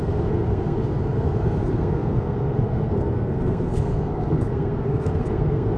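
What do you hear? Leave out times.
Steady low rumble of road and tyre noise inside a Tesla's cabin at highway speed.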